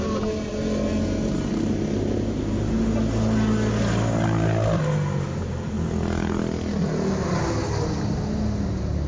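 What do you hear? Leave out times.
An engine running steadily, with people's voices over it.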